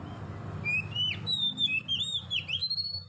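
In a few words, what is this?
magpie-robin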